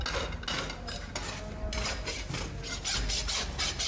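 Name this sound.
hoof rasp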